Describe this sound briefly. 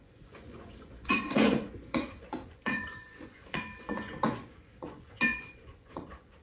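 Spoons and chopsticks clinking against ceramic bowls and a pan in short, ringing taps.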